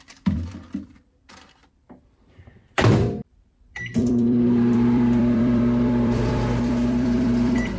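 KitchenAid microwave oven running a test with a newly replaced magnetron. The door latches shut with a sharp click and the keypad beeps. The oven then runs with a steady electrical hum for about four seconds, beeps again, and the door clicks open near the end.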